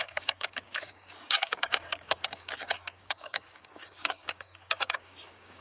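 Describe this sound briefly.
Sharp cracks and pops in a rapid, irregular series, coming in clusters with short lulls between them.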